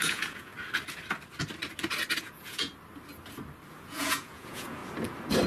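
Sanding belt being slid and pulled onto the rollers of a homemade belt grinder by gloved hands: scraping and rubbing of the belt, with scattered light clicks and knocks. A longer scrape comes about four seconds in, and a louder one near the end.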